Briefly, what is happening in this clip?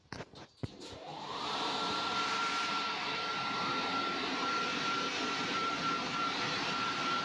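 Touchless car wash machine: a few clicks and knocks.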